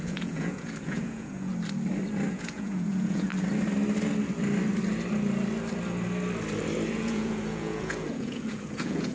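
A motor vehicle's engine running close by, its pitch wavering up and down. It grows louder through the middle and fades away near the end.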